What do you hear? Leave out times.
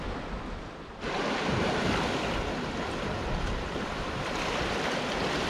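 Baltic Sea waves washing, with wind buffeting the microphone.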